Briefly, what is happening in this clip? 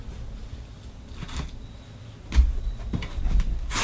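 Cardboard shipping case being opened by hand: the flaps are rubbed and scraped back.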